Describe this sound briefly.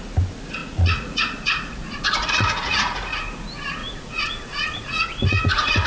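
A wild turkey gobbler gobbling again and again, each gobble a rapid rattling burst, with a few softer calls between them and some short low thumps.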